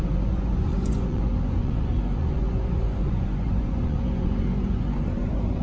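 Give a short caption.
Cabin noise aboard a Hong Kong Light Rail Comeng light rail vehicle: a steady rumble with a constant low hum from the car's equipment, and a few faint short ticks.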